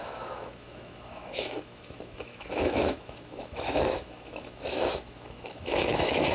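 A person slurping rice noodles in broth with chopsticks: about five short slurps, the last and longest near the end.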